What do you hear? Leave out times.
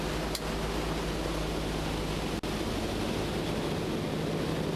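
Boeing B-17's four Wright R-1820 Cyclone nine-cylinder radial engines running steadily at cruise power, heard from inside the bare metal fuselage and cockpit, with the constant rush of airflow and propeller wash over the airframe. The drone holds a low steady engine pitch and level throughout.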